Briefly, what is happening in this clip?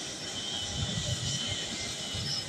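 Boeing 737's jet engines running at taxi power, a steady high whine and rush that slowly fades.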